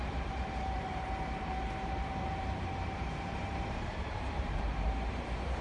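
Storm wind rumbling and buffeting on the microphone, with a steady high tone held through most of it.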